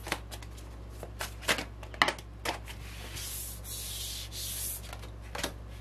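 Tarot cards handled over a wooden table: a string of short card snaps and taps in the first half, then two strokes of cards sliding and rubbing across the tabletop from a little past the middle.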